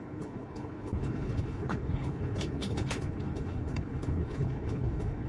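Motorhome driving on a country road, heard from inside the cabin: a steady rumble of engine and road noise that grows a little about half a second in, with scattered sharp rattling clicks.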